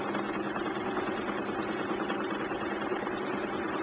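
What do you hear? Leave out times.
Domestic sewing machine running steadily during free-motion quilting, the needle stitching fast and evenly.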